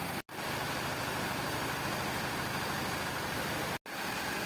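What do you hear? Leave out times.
A rice mill running steadily: the drone of its stationary single-cylinder engine and milling machinery, a low engine hum under loud, even mechanical noise. The sound cuts out for a moment a few times.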